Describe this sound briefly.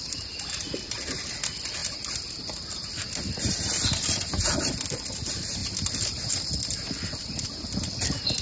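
Dense, irregular pattering ticks and taps.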